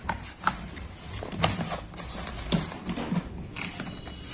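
Handling noise from a fabric tool kit bag: five or so irregular knocks and clicks as hands touch the bag and grip its plastic carry handle.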